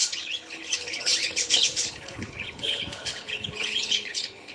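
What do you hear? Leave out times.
A group of budgerigars chattering, a busy unbroken stream of rapid chirps and squawks.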